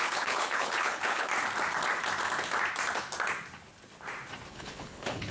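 Room of seated people applauding, dense clapping that dies away about three seconds in.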